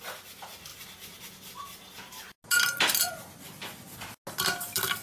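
Kitchenware clinking against a cooking pot: a series of sharp clinks, each with a brief ring, in two groups, the first about two and a half seconds in and the second near the end.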